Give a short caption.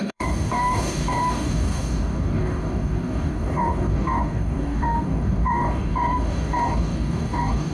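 Snowy owl giving two loud, high-pitched whistling screeches.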